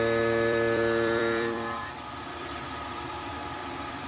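Tormach 770MX CNC mill cutting a radial-engine crankcase with an end mill, taking about an eighth of an inch: a loud steady droning tone with many overtones that drops away about two seconds in, leaving a quieter steady machine running sound.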